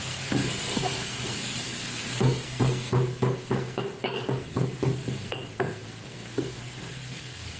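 Spice paste being ground with a stone pestle in a stone mortar (cobek and ulekan): a run of sharp knocks, about three a second, from about two seconds in for some three seconds. Under it, chayote slices sizzle steadily as they fry in oil in a wok.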